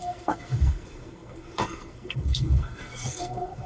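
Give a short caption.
Mukbang eating sounds.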